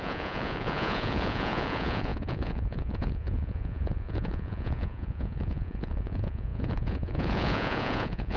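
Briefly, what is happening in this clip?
Wind buffeting the camera microphone: a loud, steady rush with a low rumble.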